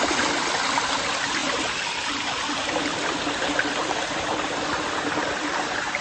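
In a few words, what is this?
stream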